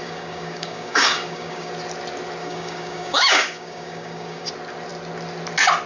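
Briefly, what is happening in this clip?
Short wordless vocal outbursts, about five of them, from people trying to eat pancakes with their mouths held wide open by cheek retractors.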